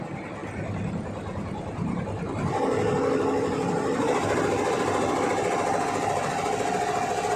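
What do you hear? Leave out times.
Embroidery machine running with a steady mechanical whir and hum.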